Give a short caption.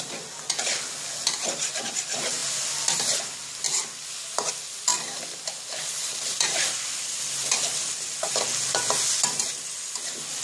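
Fish, tomatoes and long beans sizzling in a hot wok while being stir-fried, a spatula knocking and scraping against the wok many times.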